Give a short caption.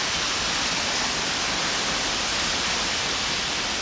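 Steady hiss of light rain falling.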